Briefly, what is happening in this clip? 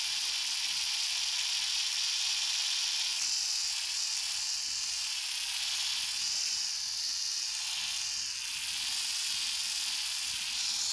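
A Kemei 5-in-1 electric epilator running steadily with a high, hissing whir while its head is drawn over the skin.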